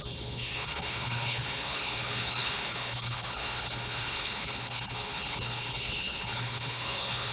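Table saw running with a steady motor hum while a figured cherry board is ripped along the fence into a thin strip. The cutting noise starts about half a second in and stops just before the end.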